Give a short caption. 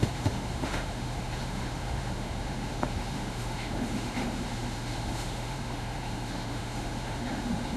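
Knife work on a cutting board while slicing fish for sashimi: scattered light knocks and clicks.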